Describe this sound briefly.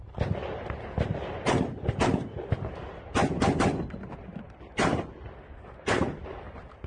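Gunshots from a competitor shooting a practical-shooting stage: single shots and quick pairs at uneven intervals, with short gaps as he moves between positions.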